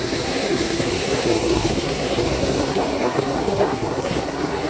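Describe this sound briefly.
Ocean surf breaking and washing up the shore, a steady rushing noise, with wind buffeting the microphone.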